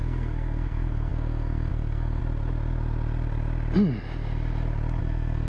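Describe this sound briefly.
Suzuki GSX-R 750's inline-four engine idling steadily, with no revving.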